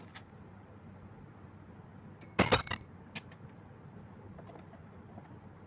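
A short, loud hiss with a high squeal about two and a half seconds in as the vacuum brake-bleeder hose comes off the caliper's bleed nipple and its suction is released. A couple of small metal clicks from the spanner on the nipple come before and after it.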